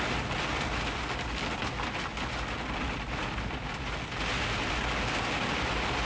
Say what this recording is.
Sound effects > Natural elements and explosions
Hard Rain on Jeep Roof - Interior
Hard rain on roof of Jeep Wrangler. Interior recording.
rain, raindrops, raining, vehicle, weather